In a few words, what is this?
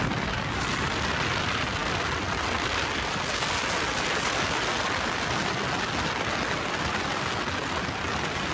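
wind noise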